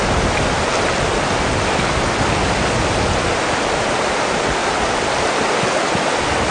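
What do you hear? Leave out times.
Steady rush of a fast, shallow river running over stones.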